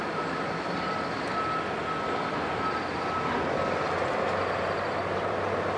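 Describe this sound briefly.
Large car ferry passing close by under way: a steady drone of its engines and the rush of its bow wave.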